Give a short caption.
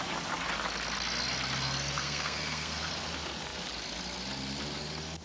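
Van engine running and driving off, its pitch rising and falling as it picks up speed.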